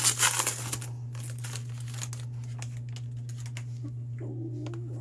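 Foil trading-card pack crinkling as it is torn open, fading after about a second into quieter rustles and light clicks of the cards being slid out and handled. A steady low hum runs underneath.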